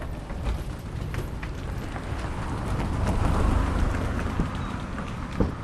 Hammersmith Bridge, London - Cars Passing Over Hammersmith Bridge
Cars Passing Over Hammersmith Bridge recorded with Zoom H5 built-in stereo mics.